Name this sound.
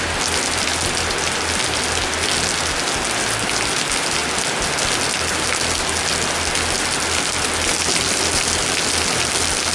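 rain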